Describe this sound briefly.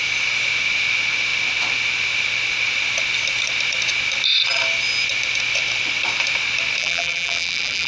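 Opened hard disk drive powering up.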